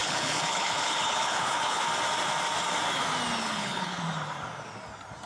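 Electric food processor running at speed, puréeing boiled chickpeas and eggs into a smooth batter. It is switched off about three seconds in, and its motor whine falls as it spins down. A single sharp click comes near the end.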